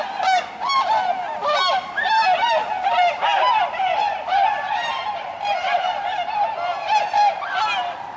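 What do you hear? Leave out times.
A flock of waterfowl calling.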